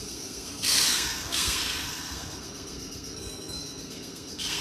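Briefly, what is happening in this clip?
Stationary Meitetsu electric train releasing compressed air in short hisses.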